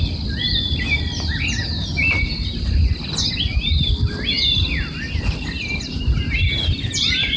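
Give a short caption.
Dawn chorus: many birds chirping and calling over one another, with a steady high insect-like whine running underneath.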